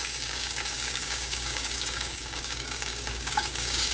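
Coated shrimp sizzling steadily in hot oil in a nonstick wok as they brown, with a slotted spoon stirring and turning them and giving a few light clicks against the pan.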